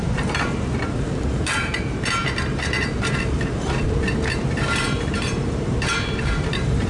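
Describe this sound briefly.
Cats eating wet food from stainless steel dishes.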